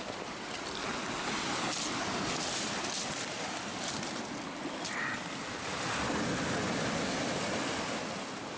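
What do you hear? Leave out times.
Small White Sea waves washing onto a stony shore.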